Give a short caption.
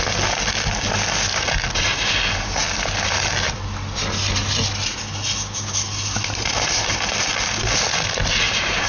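Dry chalky blocks coloured with iron oxide pigment being crushed: steady crumbling and crackling with scraping, broken by three sharper cracks.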